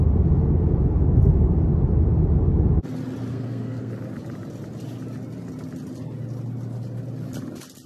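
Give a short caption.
Volkswagen Golf GTI's turbocharged four-cylinder engine running as the car pulls away and drives off through a parking garage, its pitch rising and falling.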